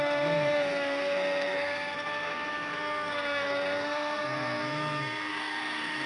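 An electric power tool's motor running steadily, a constant whine with a strong steady pitch that sags slightly a couple of times.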